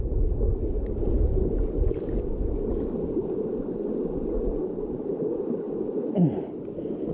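River water flowing and rushing steadily, an even, low-pitched wash of sound.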